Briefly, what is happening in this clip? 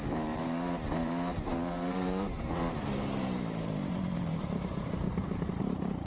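2007 Kawasaki KX250F's single-cylinder four-stroke engine being ridden hard, its pitch climbing and dropping again and again as the throttle is opened and closed, including through a wheelie.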